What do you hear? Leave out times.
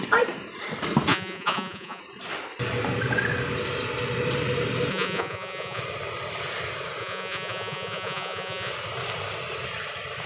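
A few scattered knocks and clicks.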